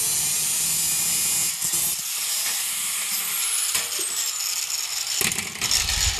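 Angle grinder with a thin cutoff wheel cutting through a steel brake dust shield, a loud steady grinding hiss. A few seconds in the trigger is released, and the grinder winds down with a slowly falling whine.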